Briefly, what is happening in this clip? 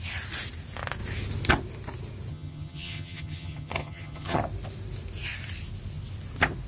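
Plastic sheet-protector pages of a binder being turned one after another: soft crinkling and rustling swishes with scattered light clicks.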